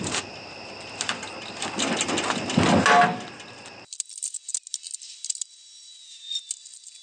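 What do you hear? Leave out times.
Sped-up sound of rotted plywood being pried off a steel trailer frame with a pry bar: a rapid run of cracks, knocks and scrapes of wood and metal.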